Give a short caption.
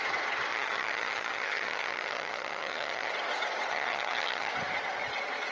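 Class 47 diesel locomotive running slowly past hauling engineering wagons: engine running over the noise of wheels on rail.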